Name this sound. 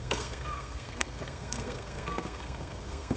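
insects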